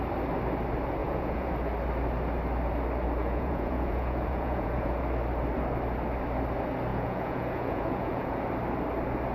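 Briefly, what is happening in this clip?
Artificial rock waterfall pouring into a pool close to the microphone: a steady rush of falling, splashing water.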